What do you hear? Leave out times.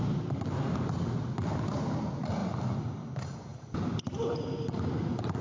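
A basketball dribbled repeatedly on a hardwood gym floor, echoing in the large hall, with indistinct voices at times.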